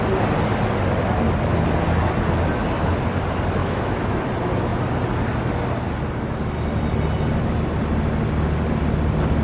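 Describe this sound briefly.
A motor vehicle's engine running nearby over steady street traffic noise, with a low hum that holds and shifts slowly.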